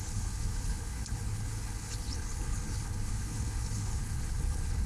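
A low, uneven rumble of wind buffeting the microphone, over a faint steady hum, with a single sharp click about a second in.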